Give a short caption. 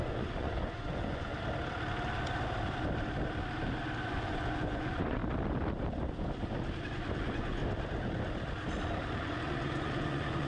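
Car engine and road noise heard from inside the cabin while driving slowly, a steady hum whose pitch drifts slightly.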